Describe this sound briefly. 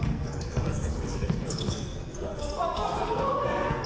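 Futsal play on an indoor sports-hall court: repeated knocks of the ball being kicked and bouncing on the floor, echoing in the hall, with short high squeaks of shoes on the court and voices calling out.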